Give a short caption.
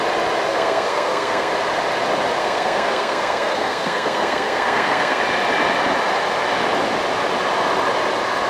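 Mitsubishi Canter trucks driving up a long incline: steady diesel engine and road noise.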